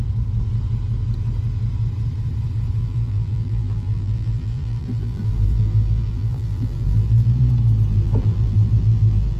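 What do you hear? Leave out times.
1978 Ford Bronco's V8 engine running at low revs while the truck crawls over lava rock.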